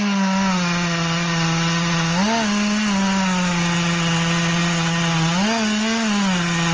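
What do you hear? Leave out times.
Chainsaw cutting into a felled trunk.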